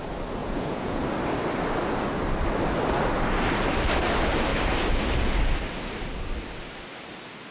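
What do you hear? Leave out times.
Surf washing up a sandy beach.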